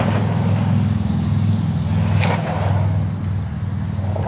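Pickup truck engine running with a steady low rumble, with a single sharp click about halfway through.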